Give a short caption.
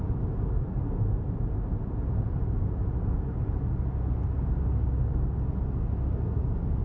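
Cabin noise of a car being driven: a steady rumble of tyres and engine.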